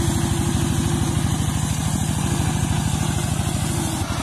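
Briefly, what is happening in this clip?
Single-cylinder diesel engine of a walk-behind two-wheel tractor running steadily while it drives a brush-mowing attachment through undergrowth.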